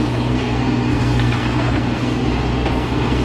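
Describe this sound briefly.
Mahindra eMax 20S sub-compact tractor's three-cylinder diesel engine running steadily under work, with a few faint knocks.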